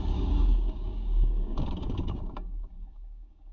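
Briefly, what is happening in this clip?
Searey amphibious seaplane's engine and pusher propeller running steadily, loud and close on a camera mounted on the airframe.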